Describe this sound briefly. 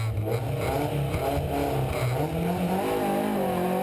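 BMW M3 E30 rally car's four-cylinder engine at race pace, heard inside the car, revving up and down through the gears.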